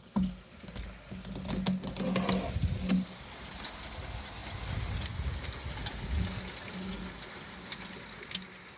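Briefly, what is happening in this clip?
Heavy rain and hail beating on a window.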